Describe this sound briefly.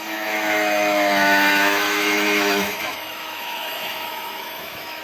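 Cordless angle grinder cutting through a snowmobile's plastic snow flap, its motor whining in three long runs with quieter gaps between.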